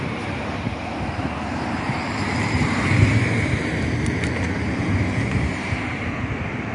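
Steady street-side engine rumble: a low drone that swells slightly about three seconds in.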